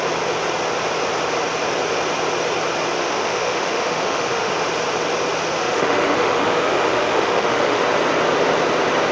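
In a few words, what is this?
vehicle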